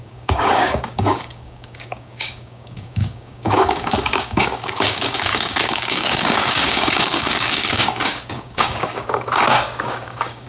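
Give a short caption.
A cardboard trading-card hanger box being handled and torn open.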